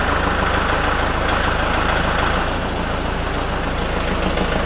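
Kubota L4701 tractor's four-cylinder diesel engine running steadily while the hydraulic three-point hitch raises the rear snow blower. It gets a little quieter about halfway through.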